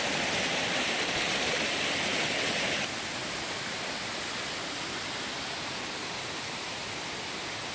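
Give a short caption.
Small waterfall pouring into a rock pool: a steady rush and splash of falling water.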